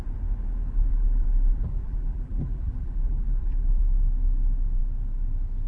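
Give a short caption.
Car driving on a wet road, heard from inside the cabin: a steady low rumble of engine and tyres.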